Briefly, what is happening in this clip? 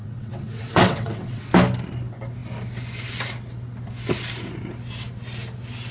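Handling noise as a box fan is turned around on carpet.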